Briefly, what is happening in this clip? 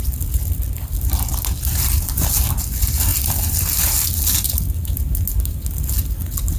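Small kindling campfire of twigs and dry pine needles crackling and popping irregularly as small sticks are fed onto it.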